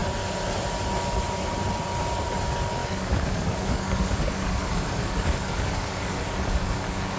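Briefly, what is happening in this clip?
Motorboat engine running steadily at speed, under a constant rush of wind and water along the hull.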